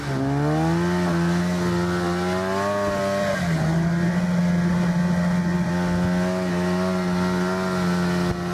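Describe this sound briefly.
Snowmobile engine from the rider's seat, running loud and steady under way.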